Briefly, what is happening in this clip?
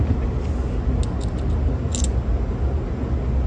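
A few faint clicks and scrapes of a screwdriver and small screws being handled against the metal chassis of a cassette tape transport, over a steady low hum.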